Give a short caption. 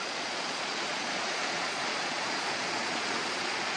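Mae Sa Waterfall's tiered cascade rushing steadily over rocks.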